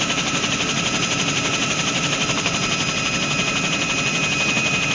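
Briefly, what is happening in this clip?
Bell 47 helicopter's piston engine and rotor running steadily in cruise, heard from on board as a dense, rapid clatter with steady high whining tones over it.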